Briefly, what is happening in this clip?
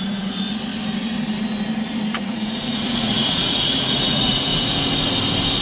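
Turbine engines of a twin-engine AS355 Écureuil helicopter whining during start-up.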